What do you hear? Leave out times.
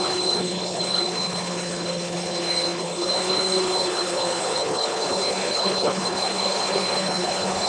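Bissell PowerForce Helix upright vacuum running while it is pushed over carpet: a steady motor hum with a high whine on top.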